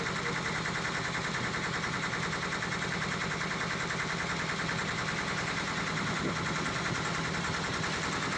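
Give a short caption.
A small tour boat's engine running steadily under way, a rapid, even chugging.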